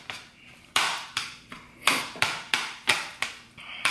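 Metal fork repeatedly knocking and scraping against a plate while mixing rice, about two to three sharp taps a second with a brief pause about half a second in.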